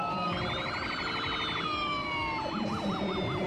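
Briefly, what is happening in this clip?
Several model fire-truck siren sound modules playing at once.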